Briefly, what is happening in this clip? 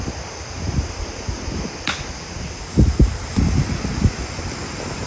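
Wind buffeting the microphone in uneven gusts.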